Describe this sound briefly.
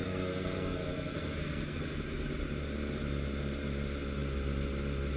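Sport motorcycle engine heard from the rider's seat at low road speed.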